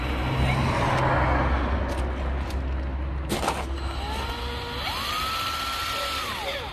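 Cordless drill spinning up about four seconds in with a rising whine, holding a steady high pitch for about a second and a half, then winding down. Before it there is a steady low rumble and hiss.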